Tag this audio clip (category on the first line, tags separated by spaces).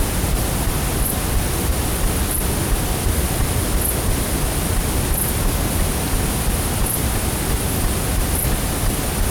Soundscapes > Nature
H2n ambience valley ambiance forest combe 21410 France night nature thunder country-side Zoom XY Tascam rural Cote-dor field-recording Gergueil